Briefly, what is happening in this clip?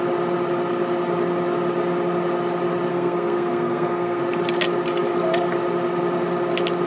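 A steady, even hum made of several pitched tones, such as a fan, air conditioner or electrical appliance gives off.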